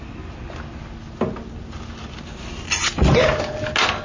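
Mostly quiet, then about three seconds in a sudden loud burst of handling noise as the hand and phone jerk back from the cage, with a short startled voiced sound: the reaction to a pet hamster biting the hand reaching in to pick it up.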